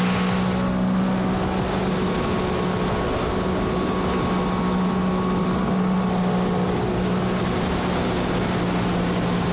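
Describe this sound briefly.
Sea-Doo personal watercraft's engine running steadily at cruising speed under a steady rush of wind and water noise.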